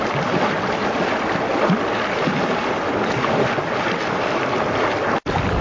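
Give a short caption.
Shallow mountain river rushing steadily over gravel and stones.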